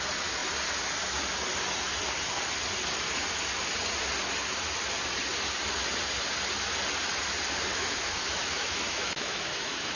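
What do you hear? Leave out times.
Hot-spring water pouring and splashing from a small waterfall into an outdoor rock bath: a steady, continuous rush of falling water.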